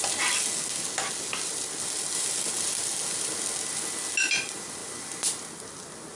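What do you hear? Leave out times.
Sliced onions, garlic and curry leaves sizzling steadily in sesame oil in a nonstick frying pan while being stirred, with a few light clicks of the spatula against the pan.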